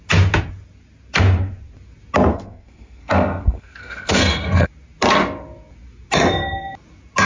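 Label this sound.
dishes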